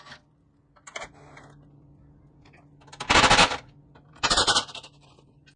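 Impact driver hammering in short bursts on a seized Allen bolt holding a motorcycle exhaust. The bolt won't come loose. Two small bursts come first, then two loud bursts of about half a second each, and a steady hiss begins near the end.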